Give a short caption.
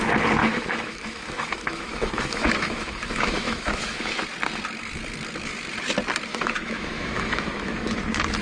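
Canyon Torque:ON electric mountain bike riding down a dirt forest trail: tyres rolling over earth and leaves, with frequent clicks and rattles from the bike.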